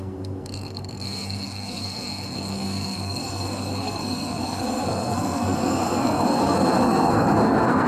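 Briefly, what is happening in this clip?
A steady low hum with a motor vehicle passing.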